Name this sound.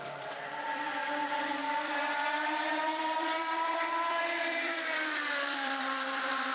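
race car engine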